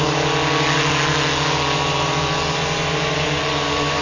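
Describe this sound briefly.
Camera drone's propellers humming steadily in flight.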